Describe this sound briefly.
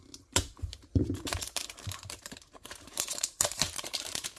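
Packaging of a small boxed model car being torn open and handled.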